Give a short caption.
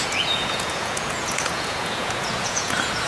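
Wood campfire burning quietly, with a few sharp, widely spaced pops.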